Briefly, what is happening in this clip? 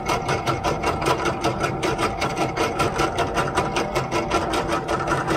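Bench drill press running while its bit cuts into a flat metal strip.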